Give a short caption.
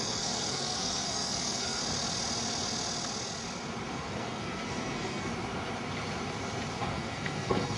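Chinese C2 0-8-0 narrow-gauge steam locomotive standing in steam, with a steady hiss of steam escaping around its cylinders.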